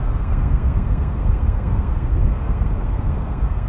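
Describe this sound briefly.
Wind buffeting a GoPro's microphone: a loud, gusting low rumble that rises and falls throughout.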